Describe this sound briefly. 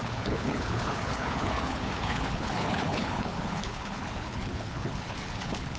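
Hailstorm: hailstones striking the window and roof as scattered sharp knocks over a rush of hail and rain.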